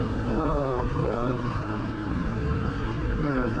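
Ducati Streetfighter V4S's 1103 cc V4 engine running at a steady cruise on the moving bike. The rider's voice comes over it twice, about half a second in and near the end.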